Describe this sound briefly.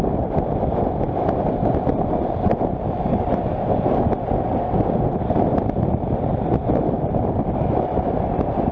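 Steady wind rush on the microphone mixed with the engine and road noise of a Kawasaki Versys motorcycle riding at road speed.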